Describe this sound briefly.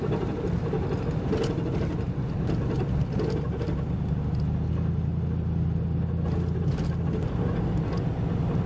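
Steady low rumble of a vehicle driving over a plowed ice road, heard from inside the cab: engine and tyres on ice and packed snow.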